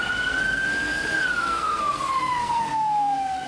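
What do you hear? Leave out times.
UK emergency vehicle sirens sounding in city traffic. A held siren tone gives way to a slow wail that rises and falls several times.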